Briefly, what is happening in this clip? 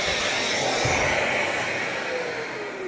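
Handheld plunge router running at full speed while routing a slot in a sheet-board jig along a guide rail: a steady high whine alternating with a rougher cutting noise.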